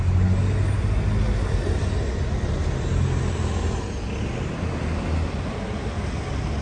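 Street traffic: a motor vehicle's engine running close by with a steady low hum over road noise.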